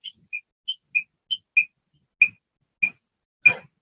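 Short, high chirps from a small bird. They come about three a second for the first two seconds and alternate between two close pitches, then slow to about one every half second.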